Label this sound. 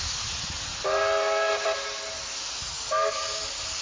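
steam locomotive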